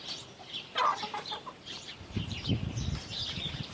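Hens clucking quietly, with one sharper, louder cluck about a second in. Dull low thumps follow in the second half.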